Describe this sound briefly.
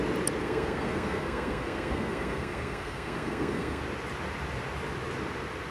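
Kintetsu 22600 series Ace limited-express electric train departing an underground platform: its running noise passes close by.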